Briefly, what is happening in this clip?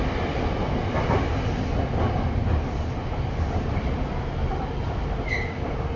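Tokyo Metro 7000-series subway train running, heard from inside the car: a steady low rumble of wheels on rail.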